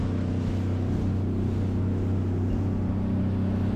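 250-horsepower outboard motor running steadily at speed on a bay boat, with the rush of water and wind from the wake.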